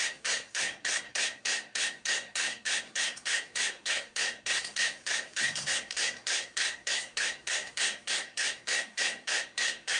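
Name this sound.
metronome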